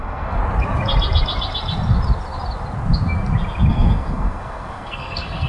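Small songbirds singing: three quick trilled phrases of rapid high notes, with an irregular low rumble underneath.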